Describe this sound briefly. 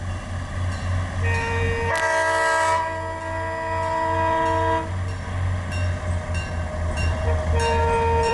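Small diesel switcher locomotive passing with its engine throbbing low, sounding its multi-note air horn in three long blasts, the last the longest.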